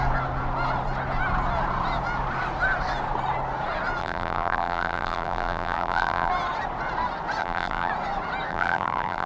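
A large flock of sandhill cranes calling together: a dense chorus of many overlapping calls.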